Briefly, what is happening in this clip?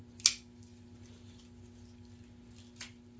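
Pocket knife and wiring harness being worked while electrical tape is cut away.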